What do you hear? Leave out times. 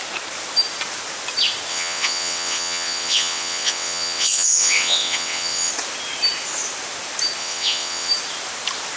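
Birds chirping and calling in woodland, with scattered short clicks.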